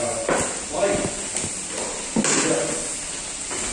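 Footsteps going down wooden stairs: a few separate knocks, the loudest about two and a half seconds in, with faint voices in the background.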